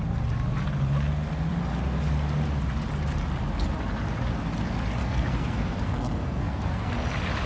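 Street traffic: a vehicle engine running with a low hum, and tyres hissing on the wet road about seven seconds in.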